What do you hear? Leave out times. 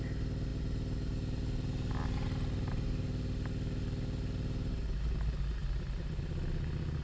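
Motorcycle engine running steadily while being ridden at low speed, heard from the rider's position.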